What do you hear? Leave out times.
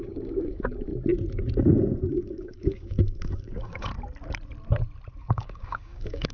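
Water sloshing and gurgling, with frequent irregular splashes and knocks.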